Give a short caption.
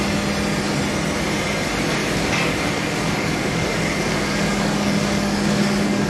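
CP Bourg BB 3002 PUR-c perfect binder running: a steady mechanical drone with a low hum, overlaid by irregular clicks and knocks.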